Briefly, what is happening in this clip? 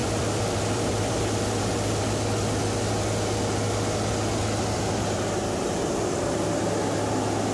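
2018 Chevrolet Silverado 2500HD's L5P 6.6-litre Duramax V8 turbodiesel running steadily at raised revs during a parked forced regeneration of the diesel particulate filter. It is heard first from inside the cab.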